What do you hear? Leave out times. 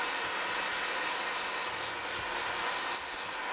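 Electric drill spinning a 120-grit abrasive flap wheel against the rusty steel head of a sledgehammer, sanding the rust off.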